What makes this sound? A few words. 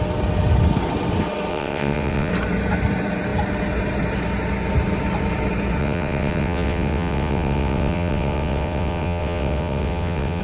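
truck engine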